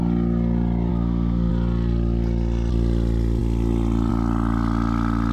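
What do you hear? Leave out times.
Car engine just after a cold start.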